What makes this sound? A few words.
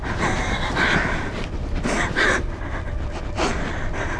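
human breathing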